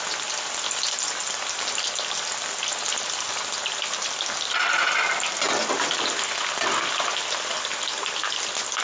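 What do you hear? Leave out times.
Pieces of food frying in hot oil in a metal pan.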